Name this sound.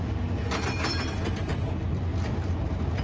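tram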